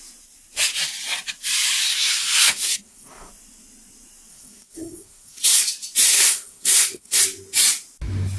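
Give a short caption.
A small metal part being wet-sanded by hand on wet abrasive paper, with fast back-and-forth strokes in three long passes.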